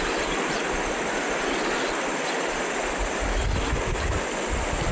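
Shallow river rapids rushing steadily. From about three and a half seconds in, wind buffets the microphone in low gusts.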